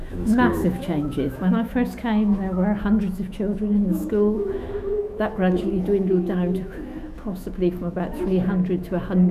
Interview with Heather, school TA
21 March 2011, 13:33